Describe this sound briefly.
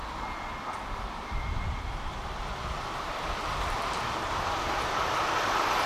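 A city bus approaches and drives past.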